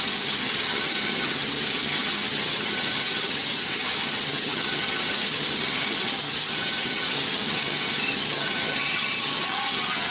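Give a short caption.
Fabric laser cutting machine running while it cuts rows of parallel slits: a steady loud hiss of blowing air and fans, with short faint high tones coming and going as the head moves from line to line.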